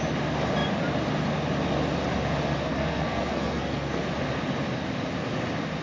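A large engine running steadily with a low hum underneath, the hum dropping away about four and a half seconds in as the sound slowly fades.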